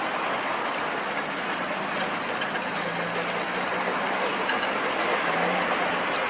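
Narrow-gauge steam locomotive venting steam, a steady rushing hiss, with a faint low hum joining about three seconds in.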